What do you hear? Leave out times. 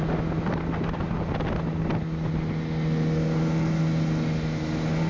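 Small boat's outboard motor running at a steady speed, with wind rushing over the microphone.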